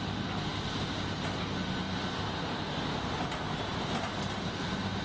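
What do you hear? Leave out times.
Diesel engine of a Komatsu PC350 demolition excavator running steadily under working load as its shear attachment tears at the building.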